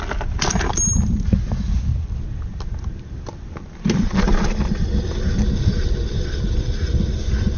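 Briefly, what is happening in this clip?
Trailer wheel spun by hand, turning freely on its hub. Light clicks and handling knocks come first.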